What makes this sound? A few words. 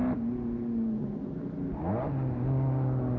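race car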